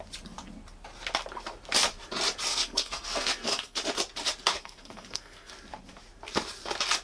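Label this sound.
paper wrapping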